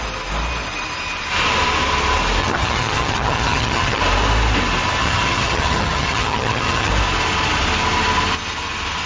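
Vertical band saw at a sawmill running and cutting through a large white-wood timber: a continuous rasp of the blade in the wood over the steady drone of the mill's drive. The cutting noise eases for a moment near the start and again about eight and a half seconds in, while the machine keeps running.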